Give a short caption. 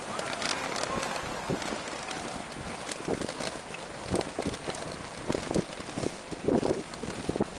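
Skate wheels rolling over pavement.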